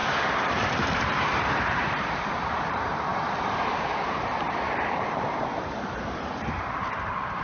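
A car passing on the road, with tyre noise swelling to a peak about a second in and then fading into steady background traffic noise.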